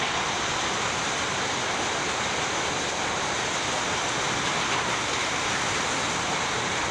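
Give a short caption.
Very heavy rain pouring down steadily, an even loud hiss with no break.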